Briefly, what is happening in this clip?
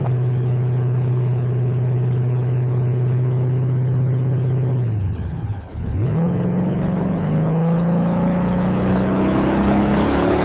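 Twin-turbo LS1 V8 race car engine heard from inside the cockpit.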